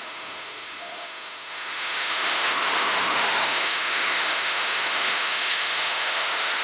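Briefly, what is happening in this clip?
GWR 'Hall' class two-cylinder 4-6-0 steam locomotive starting away.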